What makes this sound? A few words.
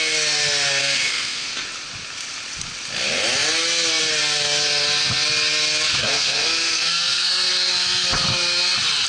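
chainsaw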